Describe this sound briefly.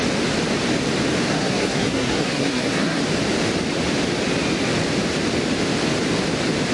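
Steady rushing of river water pouring over a stone weir.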